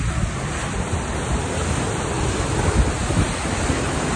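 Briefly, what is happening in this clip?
Rough sea surf breaking and washing against a stone seawall and rocks, with wind buffeting the microphone.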